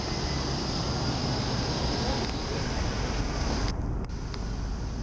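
Thunder rolling as a long, continuous low rumble over a steady hiss.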